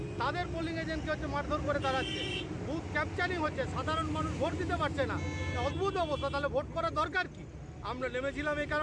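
A man speaking Bengali without pause over steady road-traffic rumble, with a couple of short car-horn toots in the background.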